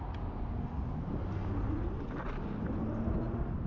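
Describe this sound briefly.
Steady wind and road noise from riding an Apollo Phantom V2 electric scooter, with car traffic on the road alongside.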